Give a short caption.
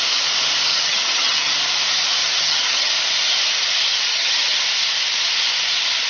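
HO scale model freight train rolling along track laid on carpet.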